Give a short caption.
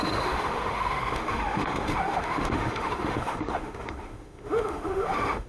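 Electric motor and gear train of an Axial SCX10 Deadbolt RC crawler whining as it drives, heard close up from a camera mounted on the truck.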